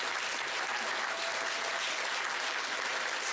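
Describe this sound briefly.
Theatre audience applauding steadily, a dense crowd of clapping hands.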